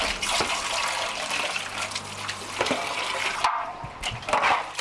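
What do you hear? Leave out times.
Water splashing and gushing, with scattered knocks and clatter throughout; the sound changes abruptly a few times.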